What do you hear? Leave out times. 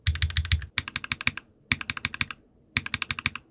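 Mechanical keyboard typing on an aluminium gasket-mount keyboard with lubed KTT Red Wine linear switches and PBT keycaps.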